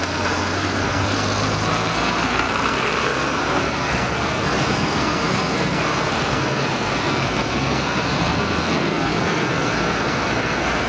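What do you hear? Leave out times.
A procession of farm tractors driving past one after another at low speed.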